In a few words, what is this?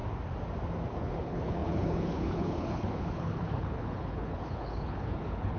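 traffic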